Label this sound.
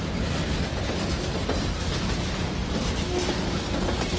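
freight train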